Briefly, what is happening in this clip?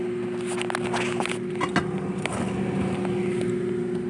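Scattered knocks and light clinks from the old Quasar microwave oven being shifted and handled to reach its back panel, over a steady hum.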